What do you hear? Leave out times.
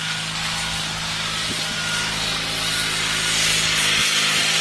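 John Deere 316 garden tractor's twin-cylinder engine running steadily under load as it pulls a Brinly moldboard plow through the soil. It grows louder as the tractor draws near.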